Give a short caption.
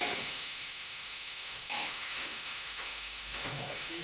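Chicken pieces sizzling in oil on a heavy porcelain-enamelled plancha.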